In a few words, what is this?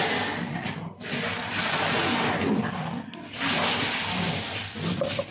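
garlic peeling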